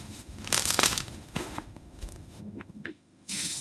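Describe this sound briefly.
Thick slime being stretched and torn apart by hand, giving irregular bursts of crackling and tearing.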